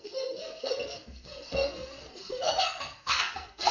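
A young child laughing and giggling in several short bursts, loudest near the end.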